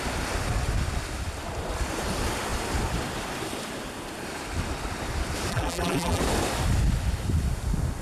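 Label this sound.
ocean waves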